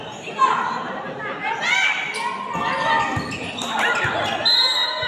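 Volleyball rally on a wooden gym floor in an echoing hall: sharp hits of the ball, a loud one about half a second in, with short high-pitched squeaks of sneakers on the hardwood and players' and onlookers' voices calling out.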